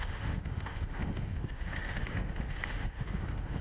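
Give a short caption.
Mountain bike descending a rocky singletrack: tyres crunching over loose stones and the bike rattling and knocking over bumps, under a steady low rumble of wind buffeting a GoPro Hero3 Black's microphone.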